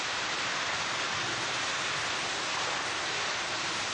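Hailstorm: heavy hail and rain falling hard, a dense steady roar.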